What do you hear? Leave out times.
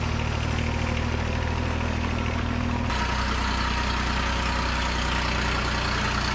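Engines of a mini excavator and a Ford 1520 compact tractor running steadily close by, in clips that change abruptly a few times.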